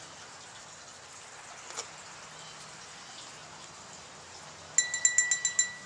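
A small bell or chime struck rapidly about eight times in under a second, its clear tone ringing on briefly afterwards, over a steady low background hiss.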